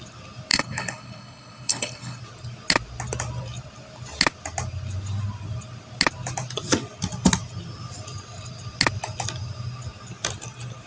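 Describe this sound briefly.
Computer keyboard and mouse clicking.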